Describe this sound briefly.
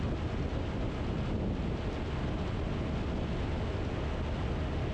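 Triumph Tiger 1200 three-cylinder motorcycle riding steadily along an open road: constant wind rush over the microphone with the engine running underneath.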